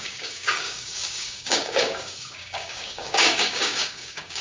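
An instant noodle cup being unwrapped and its lid peeled open, crinkling in several short rustles.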